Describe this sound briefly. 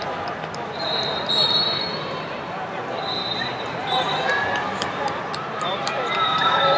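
Busy arena hubbub at a multi-mat wrestling tournament: many indistinct voices echoing in a large hall, with several short, high, steady whistle blasts from referees and scattered sharp knocks and clicks.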